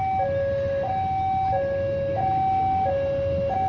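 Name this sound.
level crossing alarm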